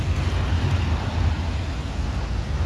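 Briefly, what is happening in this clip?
Wind rumbling steadily on the microphone, over the even, distant roar of an Airbus A321neo airliner's jet engines on its approach.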